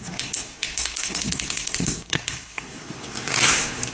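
A rapid, irregular run of sharp clicks and taps, then a short rushing noise near the end.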